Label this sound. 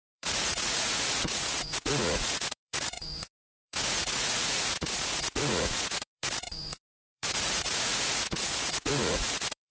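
static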